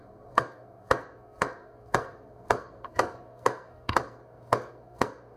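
A chef's knife slicing through a banana and knocking on a wooden cutting board, a sharp tap about twice a second in a steady rhythm.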